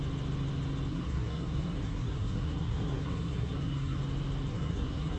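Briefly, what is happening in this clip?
Helicopter in flight, its engine and rotor making a loud, steady drone with a low hum that does not change.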